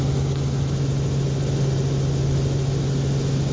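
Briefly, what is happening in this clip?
Helicopter engine and rotor noise heard inside the cabin in flight: a loud, steady low drone that holds level throughout.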